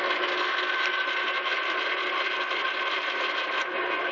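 A small metal lathe switched on with a sharp click, then running steadily with a whine of several steady tones from its motor and gearing as it spins the skate wheel on its arbor.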